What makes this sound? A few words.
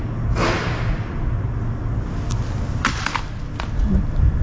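street ambience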